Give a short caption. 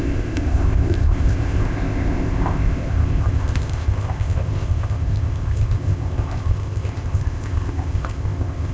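Toyota car running and driving off, heard from inside the cabin as a steady low rumble.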